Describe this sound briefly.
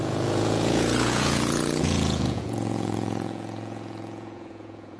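A motor vehicle driving past.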